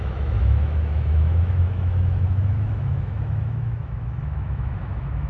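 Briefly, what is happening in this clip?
Business jet on approach to land passing low overhead.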